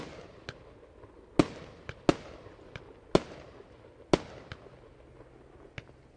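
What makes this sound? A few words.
fireworks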